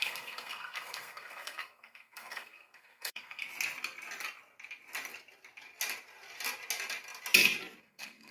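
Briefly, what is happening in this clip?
Marbles rolling down a plastic marble-run track of spiral funnels, block chutes and wavy slopes.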